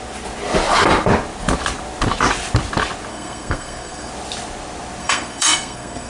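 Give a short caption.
Occasional light knocks and clinks of a ceramic bowl and utensils being handled on a table, with a faint steady hum underneath.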